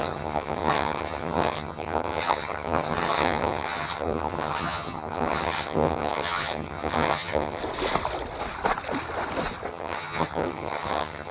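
Water sloshing and splashing with each stride as a person in rubber waders wades through shallow lake water.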